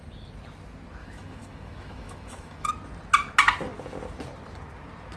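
Inflated latex balloon squeaking under a hand pressing and rubbing on it. There are three squeaks a little past halfway: two short ones, then a louder, longer one.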